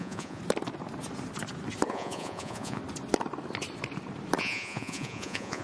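Tennis rally on a hard court: four loud racket strikes on the ball about 1.3 s apart, with lighter bounces and footsteps between them. A short high shoe squeak on the court comes about four and a half seconds in.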